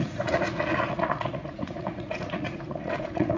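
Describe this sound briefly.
Pot boiling on the stove, bubbling and sputtering in quick irregular crackles over a steady hiss.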